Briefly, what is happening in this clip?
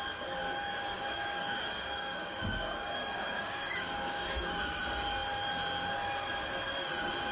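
Upright vacuum cleaner running over carpet: a steady high motor whine over a rushing air hiss, wavering slightly as it is pushed back and forth.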